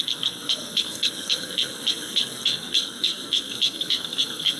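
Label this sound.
insects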